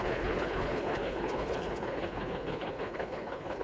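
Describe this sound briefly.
A vehicle passing by.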